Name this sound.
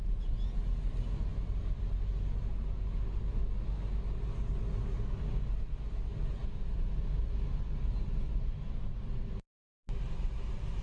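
car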